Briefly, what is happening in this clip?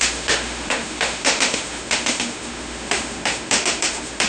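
Chalk on a chalkboard writing a column of digits and colons: many sharp taps and short scratches in quick irregular clusters, with brief pauses between the lines written.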